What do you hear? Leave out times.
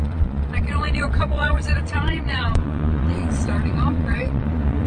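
Low, steady rumble of a van's engine and tyres heard from inside the cab while it drives.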